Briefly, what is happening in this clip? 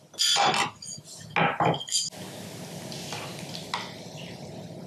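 Ceramic tableware being handled on a wooden table: a small rice bowl knocks down onto the planks and chopsticks clink against the bowls.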